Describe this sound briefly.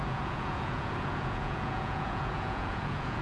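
Inside the cabin of a BMW 328i F30, its 2.0-litre turbocharged four-cylinder engine is running hard at track speed under steady road and tyre noise. The engine note rises and falls slowly in pitch.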